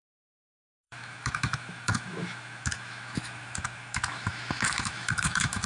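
Typing on a computer keyboard: irregular keystrokes in short flurries over a faint hum. They begin about a second in, after dead silence, and come thickest near the end.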